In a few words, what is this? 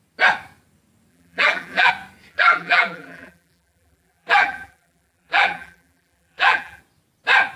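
dog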